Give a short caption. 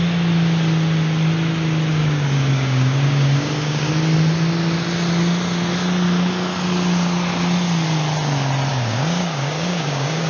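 Ford hot farm pulling tractor's 466-cubic-inch turbocharged diesel running flat out under load as it drags a weight-transfer sled, its pitch sagging and wavering as it works.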